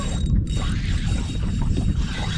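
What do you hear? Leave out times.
Spinning reel's drag ratcheting as a hooked fish pulls line off against a loosened drag.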